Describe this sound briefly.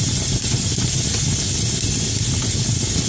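Damp firewood burning in a fireplace: a steady hiss as the wet wood steams, with frequent small crackles and a few louder pops.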